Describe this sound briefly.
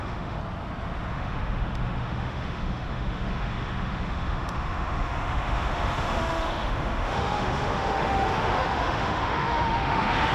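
Freeway traffic running steadily with a low rumble.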